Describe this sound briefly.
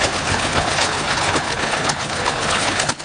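Small single-cylinder stationary engine running steadily.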